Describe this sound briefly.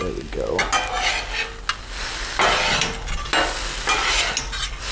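Food sizzling on the hot steel of a Blackstone flat-top griddle while two metal spatulas scrape and clack against the cooktop, stir-frying noodles, with irregular sharp clicks and scrapes over a steady sizzle.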